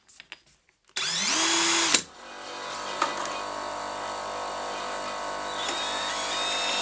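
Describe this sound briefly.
Light metal clinks and handling noises.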